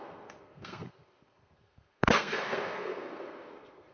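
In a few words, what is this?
shotgun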